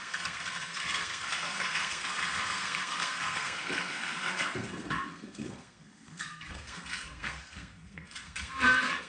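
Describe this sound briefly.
A rusty, stripped Simplex motorcycle rolling chassis being wheeled across the floor.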